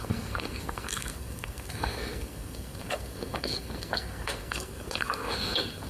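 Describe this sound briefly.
Close-miked wet chewing and lip smacking of a mouthful of rice and chickpea curry, with the soft squish of fingers working the rice and gravy.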